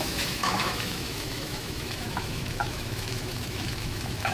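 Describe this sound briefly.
Fried rice sizzling in a wok over a gas burner, with a metal ladle repeatedly scraping and clanking against the wok as the rice is stirred and tossed.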